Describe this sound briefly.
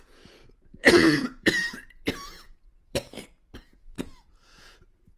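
A person coughing in several bouts.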